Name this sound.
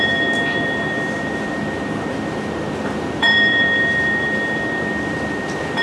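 bell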